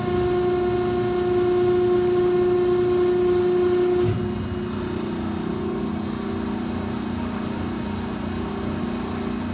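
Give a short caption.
A machine's motor running with a steady, high-pitched whine.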